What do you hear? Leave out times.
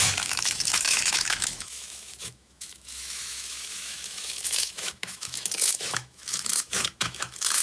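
Slime and clay being squeezed and kneaded by hand, giving rapid crackling clicks and pops.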